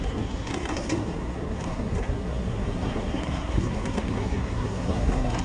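Steady wind rumble on a bicycle-mounted camera's microphone while riding through city street traffic, with the traffic noise underneath and a few faint clicks.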